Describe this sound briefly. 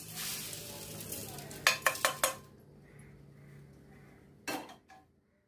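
Mustard seeds crackling and sizzling as they roast in a wok, stirred with a wooden spatula: the crackling shows they are done.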